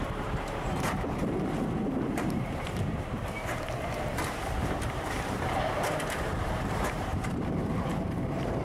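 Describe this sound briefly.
Vehicle engine and road noise heard on board a vehicle driving a rough dirt hill road: the engine runs steadily under load, its pitch wandering up and down as the speed changes, with frequent knocks and rattles from the rough surface.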